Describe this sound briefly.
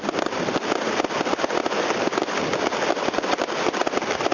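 Fireworks display: a dense, unbroken crackle and popping of many small reports running together at a steady, loud level, with no single big blast standing out.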